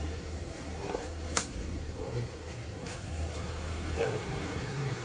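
Low steady hum with short faint animal calls about once a second, and one sharp click about one and a half seconds in.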